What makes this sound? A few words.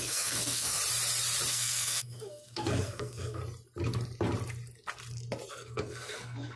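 sizzling pot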